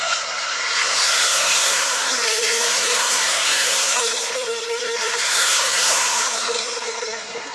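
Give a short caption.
Formula One cars' 2.4-litre V8 engines in the pit lane: high engine notes glide up and down as cars go by.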